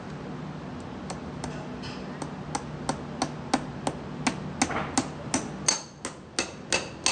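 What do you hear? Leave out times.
Farrier's hammer driving horseshoe nails into a hoof wall.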